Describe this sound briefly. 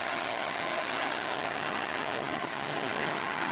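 Kashima Rinkai Railway 6000-series single-car diesel railcar approaching on the line.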